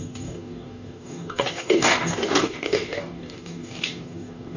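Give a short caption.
Plastic pill bottles being handled: tablets rattling inside and caps clicking, as short clattery rattles early on and a string of separate sharp clicks later, with quiet gaps between.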